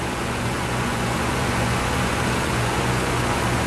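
Steady room background noise: a low hum under an even hiss, with no distinct event.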